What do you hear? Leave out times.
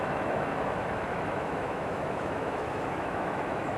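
Freight train's autorack cars rolling across a steel trestle bridge, a steady rumble of wheels on the rails and the steel structure.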